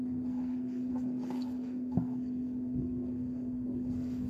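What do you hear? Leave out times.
A steady low hum at one even pitch.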